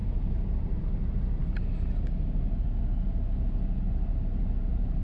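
Semi-truck diesel engine running, heard from inside the cab as a steady low rumble, with a couple of faint clicks a little over one and a half seconds in.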